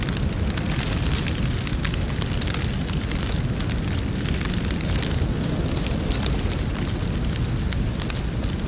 Recorded from a continuous audio steam set up at this location in a low bush and left overnight until the following morning. After dark no birds sang. One plane passes overhead. The background drone is the area's constant traffic. The close sounds are rain drops falling on dead leaves and wind ruffling through the undergrowth. Despite the rain the leaves are very dry and crackly. The movements heard trace sharp gusts of wind at ground level.
Praha, Česko, 7 April 2022